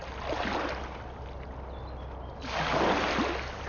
Namur, Belgique - The barge
A barge is passing on the Meuse river. This makes a lot of waves.